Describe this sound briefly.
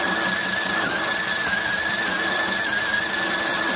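WJM SHOP WXD 202 mini electric sewing machine stitching fabric, its motor running with a steady whine. It runs in bursts.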